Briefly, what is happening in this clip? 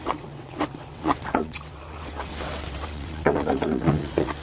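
Mukbang eating sounds: noodles being slurped and food chewed, with chopsticks and spoons clicking and scraping against ceramic bowls, over a steady low rumble.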